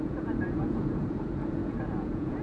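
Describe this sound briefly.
Steady road and engine noise inside a moving car's cabin, with a car radio playing faintly underneath.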